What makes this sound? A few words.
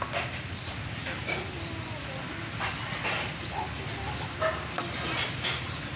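bird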